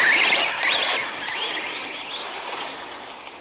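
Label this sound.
RC motorcycle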